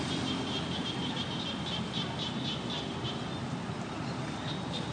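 Outdoor ambience: a steady background hiss under a high, thin chirping. The chirping starts as a held note, breaks into rapid chirps about five a second, pauses around three seconds in, and resumes briefly near the end.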